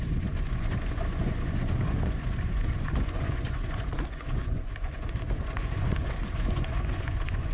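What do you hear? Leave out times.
Wind buffeting the microphone on a moving e-bike, a continuous gusting rumble, with a faint steady whine running under it.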